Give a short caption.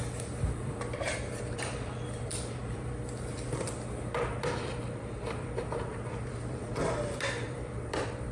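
Scattered light clicks and knocks of audio cables and plugs being handled and connected to a handheld wireless audio transmitter unit and a small mixer.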